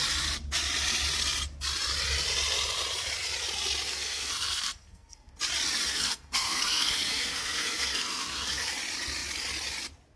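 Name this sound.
foam sprayer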